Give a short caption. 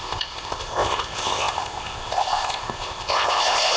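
Dry twigs and leaves crackling, with rubbing on a body-worn camera, as an angler scrambles down a brushy bank fighting a hooked fish.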